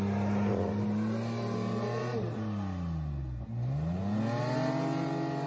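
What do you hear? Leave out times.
Off-road Mitsubishi Pajero's engine revving hard as the 4x4 churns through a deep mud rut with its wheels spinning and throwing mud. The engine pitch rises and falls again and again as the throttle is worked.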